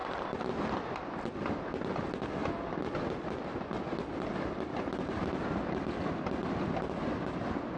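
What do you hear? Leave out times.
Aerial fireworks display: shells bursting overhead with a dense, irregular run of sharp cracks and pops from crackling stars, over a continuous rumbling haze.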